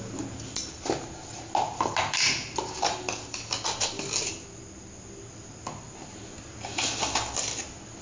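Sporadic light clicks and small clattering of kitchen handling on a counter, loudest about two and a half seconds in, then a silent pause and a short run of light scratchy clatter near the end.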